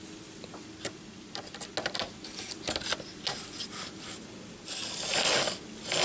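A few sharp clicks and knocks as a Hornby Dublo N2 tank engine's metal chassis is set onto tinplate three-rail track. About four and a half seconds in, a rattling starts and grows louder: the wheels and coupling rods running along the rails as the chassis is pushed by hand, a test of whether it runs freely without rough spots.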